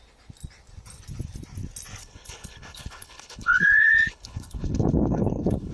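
A dog gives one short rising whine about three seconds in, the loudest sound here, followed by irregular rustling noise.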